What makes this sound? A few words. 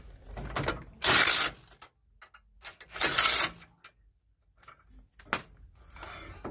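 power driver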